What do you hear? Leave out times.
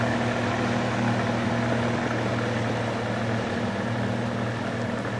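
Boat motor idling with a steady, even low hum.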